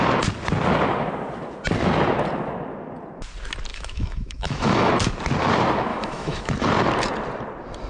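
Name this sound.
shotgun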